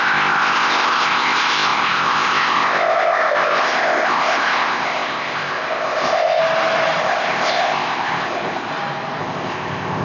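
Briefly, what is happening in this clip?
Antonov An-22's four Kuznetsov NK-12 turboprops with contra-rotating propellers running steadily as the aircraft touches down and rolls out along the runway.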